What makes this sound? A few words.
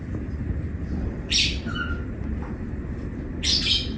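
lovebird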